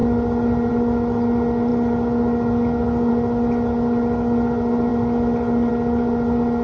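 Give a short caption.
Electric potter's wheel running at a steady speed: a faint, steady hum.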